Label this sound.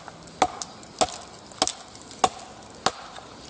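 batoning knife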